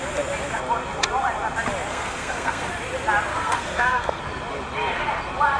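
Indistinct background chatter of people talking, with no clear words.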